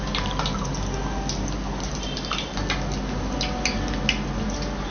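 Hot oil faintly crackling and popping around a batch of bondas deep-frying in a steel kadai, with scattered irregular pops.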